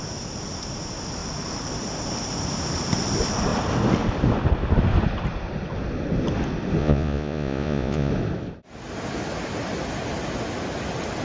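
Rushing whitewater around a whitewater kayak as it drops through a steep creek rapid, louder and choppier in the middle with irregular splashes. About eight and a half seconds in it cuts to the steady rush of the creek pouring over a ledge.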